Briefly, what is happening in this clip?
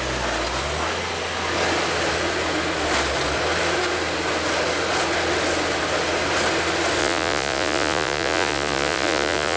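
Highway HHF truck-mounted pressure digger drilling into rocky ground: its engine and hydraulic drive run steadily under load, over a low rumble that shifts in pitch now and then.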